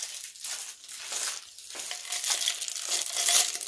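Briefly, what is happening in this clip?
Rustling and scraping as freshly cast cement vase frames and a glass test tube are handled on newspaper.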